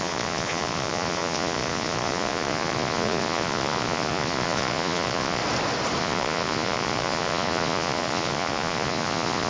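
Steady rain falling on a wet concrete yard, an even hiss that does not let up.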